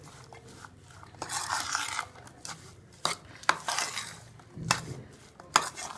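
Metal spoon stirring a moist filling of boiled peas, onion and tomato in a mixing bowl: scraping swishes with several sharp clinks of the spoon against the bowl.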